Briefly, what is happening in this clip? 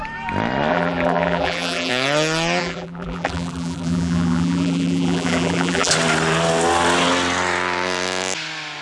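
Fiat Palio rally car's engine revving hard, its pitch sweeping up and down again and again with throttle and gear changes, over several separate passes.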